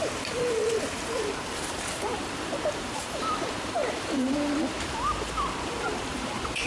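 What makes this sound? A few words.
puppy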